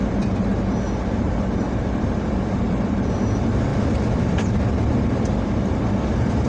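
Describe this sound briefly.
Pouring rain falling on a car, heard from inside the cabin over the running engine as a steady noise.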